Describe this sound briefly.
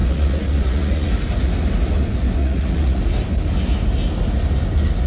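Freight cars of a manifest train (boxcars, tank cars and covered hoppers) rolling steadily past: a deep, even rumble of steel wheels on rail, with light wheel clatter over the rail joints.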